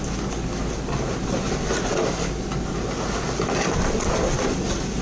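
Abrasive pad scrubbing a guitar body's finish: faint scratchy rubbing, with a short stroke about two seconds in and a few more around three and a half to four and a half seconds in.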